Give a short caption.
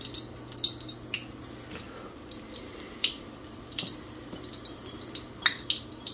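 Battered dandelion fritters deep-frying in about an inch of hot vegetable oil in a wok: the oil crackles and pops irregularly around the batter, sometimes several pops close together.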